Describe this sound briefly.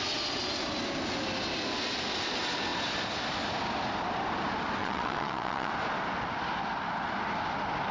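Jet airliners on final approach passing low overhead: a steady engine roar with high whining tones that slide down in pitch as each one passes.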